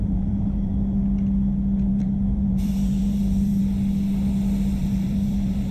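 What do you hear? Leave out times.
Spray booth running with a steady low hum.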